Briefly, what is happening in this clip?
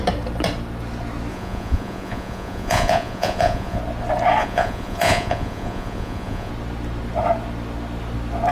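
Hand wire stripper clicking and clinking against a lamp's metal base as the ground wire is stripped: scattered short clicks.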